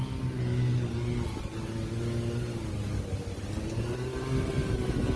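Chainsaw cutting up a fallen tree, its engine note holding steady and then dipping and rising a few times as the saw is throttled through the wood.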